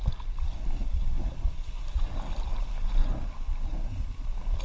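Water sloshing and swishing against an inflatable kayak moving down a shallow brook, over a steady low rumble on the microphone.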